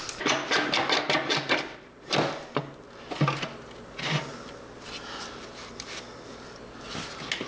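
A quick run of sharp clicks, about six a second for a second and a half. Then one loud knock and a few softer clunks as the BMW M50's plastic intake manifold is gripped and worked loose from the engine.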